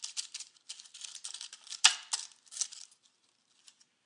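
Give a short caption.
Buttered biscuit crumbs being scooped into paper cupcake liners and pressed down with a wooden tamper: crumbs crunch and the paper liners crinkle.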